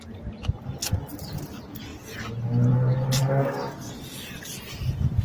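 A man's low, closed-mouth groan, held for about a second midway, as he eats a hot pepper and reacts to its heat. Faint clicks come and go around it.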